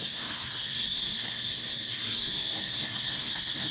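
Steady, high-pitched drone of insects in the trees, with no breaks.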